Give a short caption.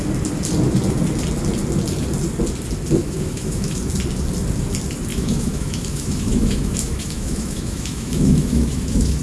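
Heavy rain pouring down on wet asphalt, a steady hiss.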